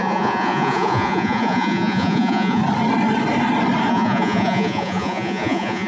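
Steady running noise of the Howrah–Puri Superfast Express, heard on board as the train moves, an even, continuous noise.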